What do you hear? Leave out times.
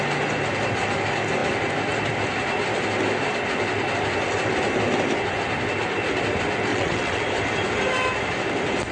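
Metal lathe running: a steady mechanical drone with a whine from the spinning chuck and gearing.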